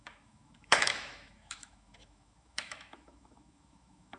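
One sharp clack about a second in, followed by a few lighter clicks and taps, from handling a coating thickness gauge, its cabled probe and plastic calibration foils on a tabletop.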